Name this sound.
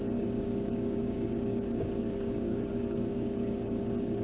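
telehandler engine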